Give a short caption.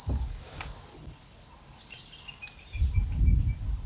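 Steady high-pitched drone of insects, with a few soft low bumps now and then.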